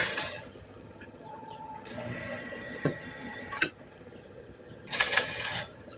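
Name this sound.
arc welder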